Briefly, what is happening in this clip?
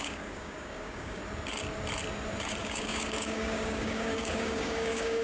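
An electric locomotive hauling a passenger train approaches, and its running noise grows steadily louder.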